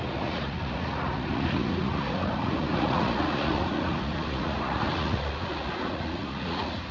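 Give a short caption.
Jet engines of a Boeing 737 running on the runway.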